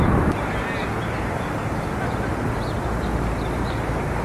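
Steady outdoor background noise at a ball field, with a low rumble of wind on the microphone for about the first half second and a few faint short high chirps now and then.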